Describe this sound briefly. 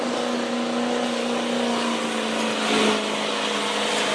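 Ford Super Duty diesel pickup engine running hard at high revs under the heavy load of a pulling sled.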